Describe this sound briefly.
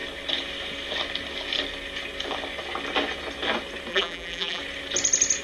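Scattered small clicks, rattles and scrapes of someone handling things and moving around.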